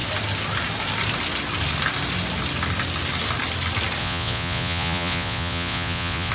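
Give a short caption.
Heavy rain falling steadily on a paved street, a dense, even patter of drops.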